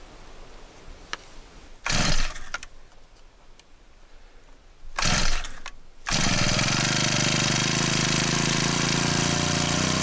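Honda WX10 four-stroke water pump being pull-started from cold with the choke on: two pulls of the recoil starter, and the engine catches on the second, about five and a half seconds in, then runs steadily.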